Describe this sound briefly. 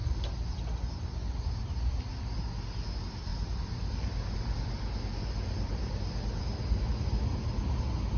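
Insects chirring steadily over a low, uneven rumble.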